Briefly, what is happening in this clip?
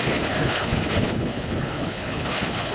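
Steam locomotive letting off steam: a loud, steady rushing hiss.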